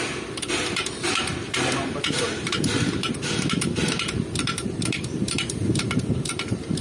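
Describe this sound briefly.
Hydraulic bottle jack being hand-pumped to lift a truck axle.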